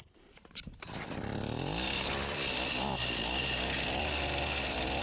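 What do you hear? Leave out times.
Gas-powered ice auger's two-stroke engine running.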